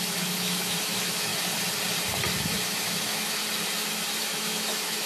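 Pork neck, mushrooms and vegetables sizzling on a hot round grill pan: a steady frying hiss, with a faint tick or two about halfway through.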